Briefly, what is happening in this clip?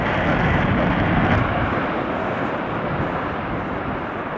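Twin General Electric F414 turbofan engines of two F/A-18F Super Hornets running up and taking off on afterburner.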